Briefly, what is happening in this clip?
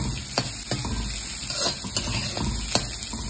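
Sliced breadfruit sizzling in hot oil in a cheenachatti (Kerala wok), with a spatula stirring and scraping the pan and a few sharp clicks now and then.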